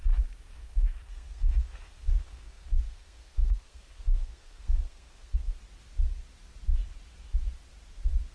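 Walking footsteps jolting a handheld camera on a pole, heard as low, regular thuds about every two-thirds of a second.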